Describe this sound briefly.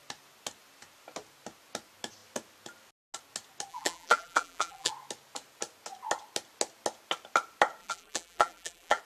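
Wooden pestle pounding dry spices for a curry masala in a wooden mortar.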